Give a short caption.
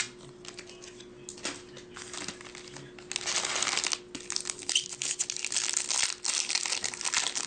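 Foil trading-card pack wrappers crinkling and rustling as the packs are pulled from their cardboard box and stacked, in a steady run of irregular crackles.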